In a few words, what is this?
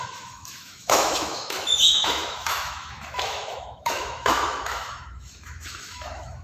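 badminton racket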